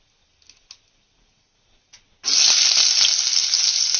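Sliced onions dropped into hot oil in a pan: about halfway through, a loud sizzling starts suddenly and keeps going, after a few faint ticks.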